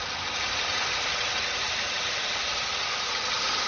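Nissan Primera P12's 2.0-litre QR20 four-cylinder petrol engine idling steadily, heard from above the open engine bay, with a thin steady whine over the running.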